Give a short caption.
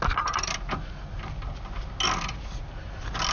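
Socket ratchet clicking on its back-swings as it undoes the 16mm nut on the anti-roll bar drop link at the lower suspension arm.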